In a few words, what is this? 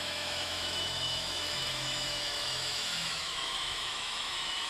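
polisher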